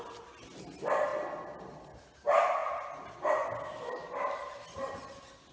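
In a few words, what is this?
dog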